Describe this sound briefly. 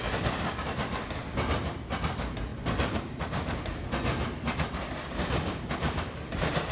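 Norfolk Southern double-stack intermodal train of container well cars rolling past close by: steady noise of steel wheels on rail, broken by frequent irregular clacks as the wheel sets cross rail joints.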